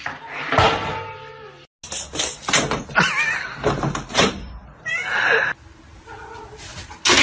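Domestic cats meowing in short calls, with a few sharp knocks and bumps in between.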